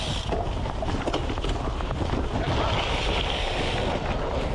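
Wind buffeting the microphone of a camera mounted on a cyclocross bike's seat, under a constant low rumble, with the bike clattering in many short knocks and rattles as it rides over rough ground.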